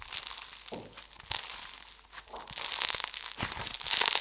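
Crunchy slime packed with small foam beads being stretched and squeezed by hand, crackling and crunching; the crackling grows louder about halfway through.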